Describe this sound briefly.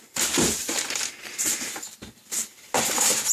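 Packaging being handled: a plastic bag crinkling and rustling, with the foam insert and cardboard box scraping.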